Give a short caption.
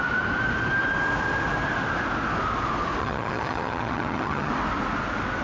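Police car siren on a slow wail.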